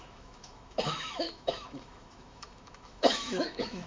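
A man coughing twice, briefly about a second in and again near the end, with a few faint computer keyboard clicks between.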